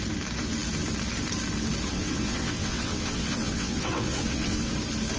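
Shredded cheese with a drop of butter sizzling gently in a nonstick frying pan on low heat, melting and browning; a steady crackling hiss with a couple of faint clicks near the end.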